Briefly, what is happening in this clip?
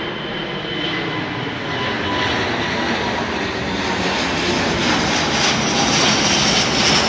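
Airbus A330-900neo's two Rolls-Royce Trent 7000 turbofans at takeoff climb power passing overhead.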